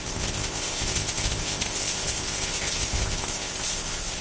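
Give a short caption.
Steady hiss of rain and tyres on a wet road, heard inside a moving car.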